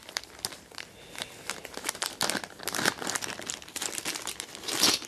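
Clear plastic bag crinkling as hands handle and open it, a run of irregular crackles, louder about three seconds in and again near the end.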